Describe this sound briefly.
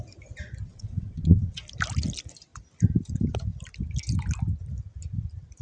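Water dripping and splashing into a metal bowl as wet hands squeeze and turn a chicken gizzard, in irregular small splashes and ticks.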